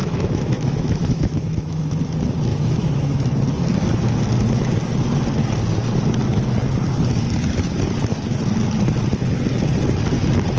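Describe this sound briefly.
HO-scale Bachmann model train running on track, picked up loud and close by a camera riding on the flat car coupled behind the engine: a steady rolling noise with no let-up.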